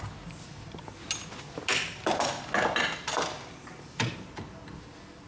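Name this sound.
door lock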